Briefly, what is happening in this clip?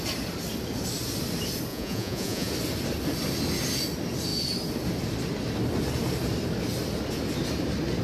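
Freight train cars (tank cars and covered hoppers) rolling past close by on a railroad bridge: a steady rumble with repeated wheel clicks over the rail joints.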